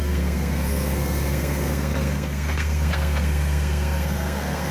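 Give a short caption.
Volvo EC55C compact crawler excavator's diesel engine running steadily.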